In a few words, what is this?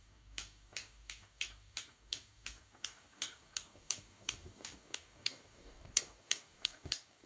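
tapping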